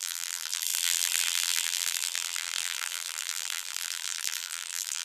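Green beans frying in hot oil in a pan, a steady sizzle with fine crackles.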